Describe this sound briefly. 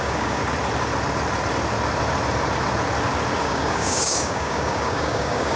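Steady mixed rumble and noise of trucks at a truck show.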